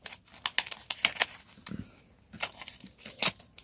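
Irregular light clicks and scrapes of a deck of playing cards being handled and slid into a thin cardboard box.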